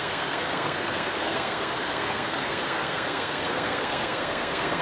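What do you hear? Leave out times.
Heavy rain falling steadily at night, a constant even hiss with no change in strength.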